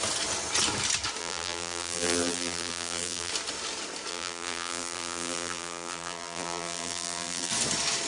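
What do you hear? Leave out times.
Hoover vacuum cleaner running with a steady motor whine, picking up test debris that rattles and clicks through it, with a few louder bursts of clattering along the way.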